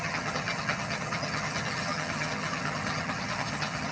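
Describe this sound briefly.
Komatsu D155 crawler bulldozer's diesel engine running steadily as it pushes material, with the clatter of its steel tracks, slowly fading as the machine moves away.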